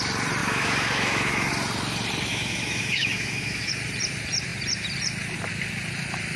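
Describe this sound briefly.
Outdoor pond-side ambience: a steady low rumble like wind on the microphone, with a bird giving three quick series of about five short high chirps and one falling call.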